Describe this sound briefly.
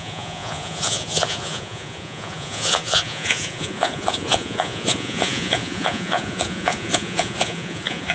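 A kitchen knife cutting limes on a wooden chopping board.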